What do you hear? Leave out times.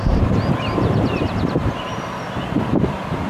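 GE ES44AC diesel-electric locomotive, the train's rear distributed-power unit, giving a steady low drone from its V12 engine under power as it moves away.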